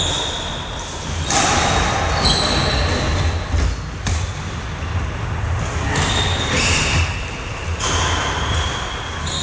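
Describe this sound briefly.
Badminton rally on a wooden indoor court.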